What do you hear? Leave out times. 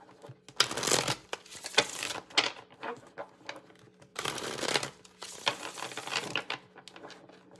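A tarot deck being shuffled by hand.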